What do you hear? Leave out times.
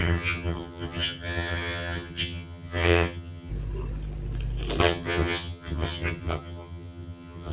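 A person chewing and crunching food close to the microphone: chow mein noodles, fried chicken drumsticks and a green chilli. It goes as a run of irregular sharp crunches and bites over continuous chewing.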